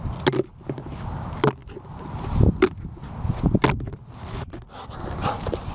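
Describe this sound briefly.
Irregular knocks, scrapes and rustling close to the microphone as a border collie noses and bumps around the camera in the grass.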